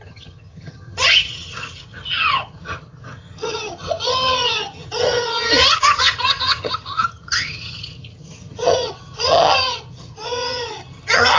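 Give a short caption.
Babies laughing in repeated spells of short, high giggles that rise and fall in pitch.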